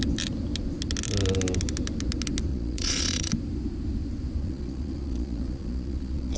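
Round baitcasting fishing reel's ratchet clicking, over a low steady rumble: a few scattered clicks, then a quick even run of clicks, then a short buzzing burst about two and a half seconds in. A brief high squeak near the end.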